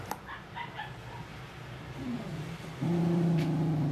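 A small spitz-type dog gives a few short high whines, then about three seconds in starts a long, steady low growl while guarding the piece of fur it holds under its chin.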